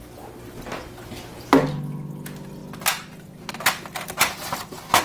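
Knocks and clicks from a home-built metal fluorescent strip-light fixture being handled and set in place on an aquarium. The loudest knock comes about two seconds in and is followed by a low steady hum, then several lighter clicks and knocks.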